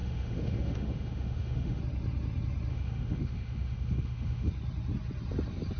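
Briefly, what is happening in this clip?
Ford 6.7L Power Stroke V8 turbo-diesel idling with a steady low rumble.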